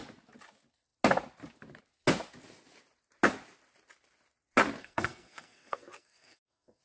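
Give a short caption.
Repeated chopping blows.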